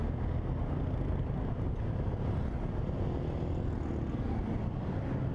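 Motorcycle under way at road speed: the engine's low, steady running mixed with wind rushing over the rider's microphone.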